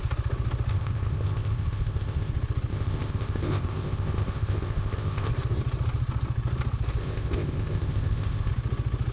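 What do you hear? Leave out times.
Motorcycle engine running at low, steady revs with an even pulsing beat, the bike rolling slowly over a rough gravel road. Scattered light ticks and clatter sit over the engine note.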